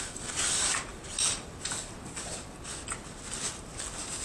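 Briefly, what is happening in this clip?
Close-miked chewing.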